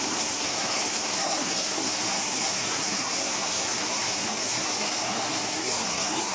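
MTR Tsuen Wan Line M-Train electric multiple unit running at speed, heard from on board: a loud, steady rumble of wheels on the rails and running gear, with no change in pace.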